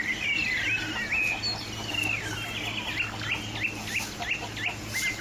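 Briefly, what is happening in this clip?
Many small birds chirping and twittering in a dense, busy chorus of short calls, over a steady low hum.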